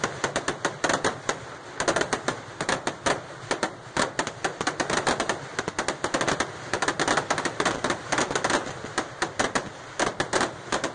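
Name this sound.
fireworks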